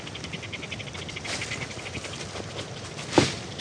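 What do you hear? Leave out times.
Insect, cricket-like, chirring steadily in rapid, evenly spaced pulses.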